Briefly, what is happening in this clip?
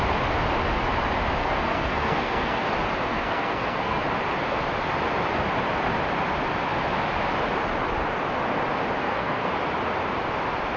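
Ocean surf washing onto a beach: a steady, loud rushing noise.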